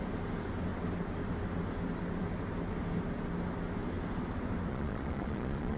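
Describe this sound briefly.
Steady machinery noise from a running horizontal vacuum belt filter installation: a constant, even din with a steady low hum underneath.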